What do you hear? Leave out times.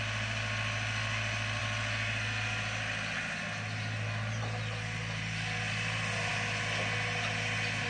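Diesel engines running steadily as a crawler excavator loads soil into the trailer of a Sonalika International DI 50 tractor standing at idle.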